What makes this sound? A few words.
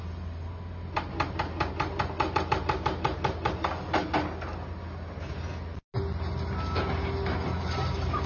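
excavator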